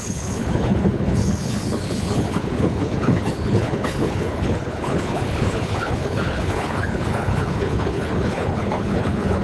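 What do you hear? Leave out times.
Freight cars of a Norfolk Southern coal train rolling past close by: a steady rumble of steel wheels on rail with clicking over the rail joints.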